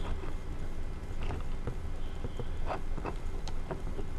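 Scattered small clicks and rustles of fingers handling plastic parts and wires inside an opened Xbox 360 wired controller shell, over a steady low hum.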